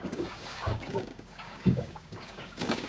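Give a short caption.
Water lapping and slapping against the hull of a small boat.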